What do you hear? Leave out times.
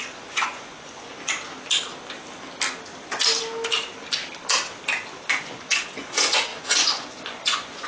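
Close-miked wet mouth sounds of eating pounded yam fufu with slimy ogbono-and-okra soup by hand: irregular sticky smacks and clicks of chewing, with a few longer, noisier sounds between them.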